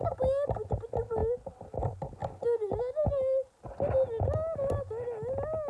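A child humming or vocalising a wavering, sliding tune with his mouth, over many rapid clicks and knocks, with a brief break about three and a half seconds in.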